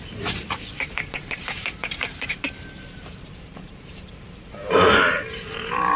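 A quick, uneven run of sharp clicks, then a water buffalo lowing near the end: a short call followed by one long, wavering moo.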